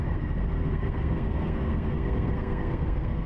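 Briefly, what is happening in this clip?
Small single-engine bush plane's piston engine and propeller running steadily in cruise, heard from inside the cockpit as a loud, even drone with a constant pitch.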